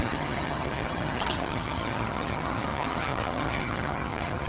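Freight train of white bulk tank wagons rolling away along the rails: a steady rumble of wheels on track, with one sharp metallic click about one and a half seconds in and fainter wheel clicks later.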